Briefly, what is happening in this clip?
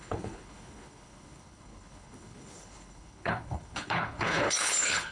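Dishes, a mug and a wooden serving board knocking and clattering as they are lifted and moved, with a plastic box being handled. The sound comes as scattered short knocks.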